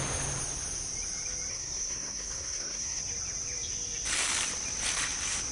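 An insect's steady, high-pitched trill from the woods, with a brief rush of noise about three and a half seconds in.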